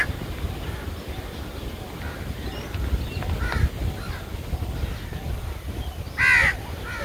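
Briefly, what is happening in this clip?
Crows cawing.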